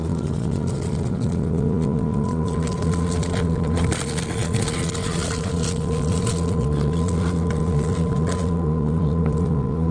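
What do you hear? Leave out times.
Class 180 diesel multiple unit heard from inside the carriage, pulling away from a station: the underfloor Cummins QSK19 diesel engine and transmission drone, with their pitch slowly rising as the train gathers speed.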